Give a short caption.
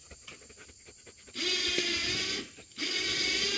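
A small electric motor whining at a steady pitch in three runs.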